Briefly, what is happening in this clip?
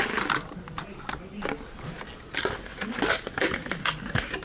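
Clear plastic blister packaging and a plastic bag being handled, with irregular crinkling, rustling and sharp clicks in short clusters.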